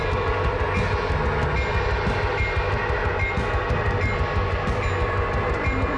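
O gauge model diesel locomotive running on three-rail track, with the steady drone of its onboard engine sound over a low rumble, and irregular sharp clicks as its wheels cross rail joints and turnouts.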